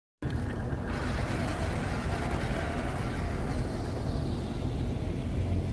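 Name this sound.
RC truck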